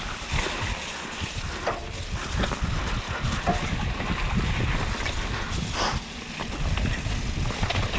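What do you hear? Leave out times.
Wind buffeting the microphone over the tyre noise of a mountain bike riding a muddy, snowy trail, with scattered knocks and rattles from the bike.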